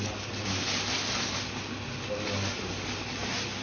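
A steady low hum under an even hiss, with faint rustling of plastic wrapping on bags being handled.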